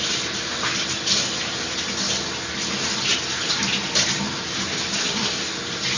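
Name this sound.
water tap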